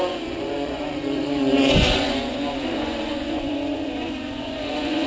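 Electric motors and propellers of an RC tricopter whining steadily, the pitch wavering up and down as the throttle changes. A short thump with a rush of noise comes about one and a half seconds in, and the whine grows louder near the end as the craft comes close.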